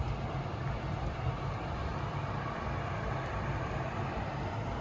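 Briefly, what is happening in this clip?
Electric train cars moving along depot tracks.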